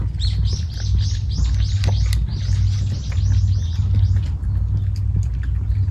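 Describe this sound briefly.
Small birds chirping in quick runs of short notes, in several spells, with the soft clicks of a cat eating from a bowl and a steady low hum underneath.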